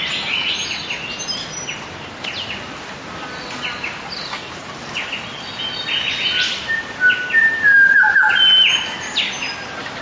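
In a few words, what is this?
bird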